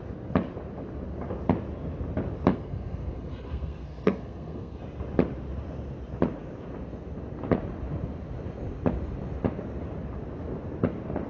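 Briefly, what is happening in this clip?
New Year's fireworks and firecrackers going off across the city.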